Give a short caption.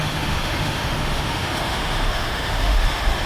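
Steady rain pattering on corrugated roof sheeting.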